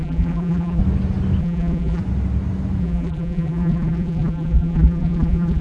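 Steady low mechanical hum with a constant drone-like tone, unchanging throughout.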